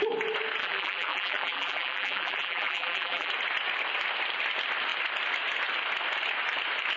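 Audience applauding steadily with dense, even clapping.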